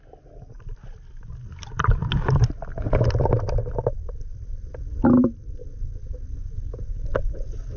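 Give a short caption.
Water sloshing and gurgling around a camera held just at the surface in shallow seawater, heard partly underwater as a muffled rumble. It comes in irregular surges with the camera's movement.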